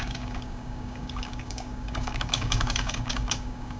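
Computer keyboard typing: a few scattered keystrokes, then a quick run of keystrokes about two seconds in, over a faint steady electrical hum.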